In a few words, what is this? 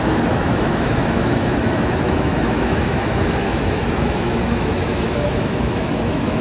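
bullet train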